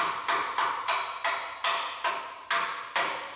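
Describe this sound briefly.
A hammer tapping steel suspension hardware.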